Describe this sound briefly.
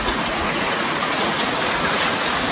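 Small creek running over rocks and down a little waterfall, a steady rushing trickle that grows gradually louder.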